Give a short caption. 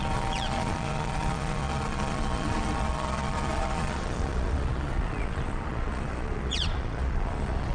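A motor vehicle's engine running at a steady, even pitch in two long stretches.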